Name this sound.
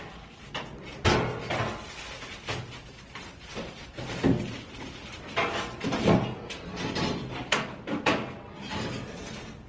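parcel drop slot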